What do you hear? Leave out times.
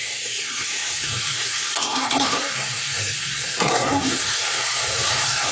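Chicken with onion, ginger-garlic paste, tomatoes and spices sizzling steadily in a large aluminium pot, with a spoon stirring through the masala and knocking against the pot a few times.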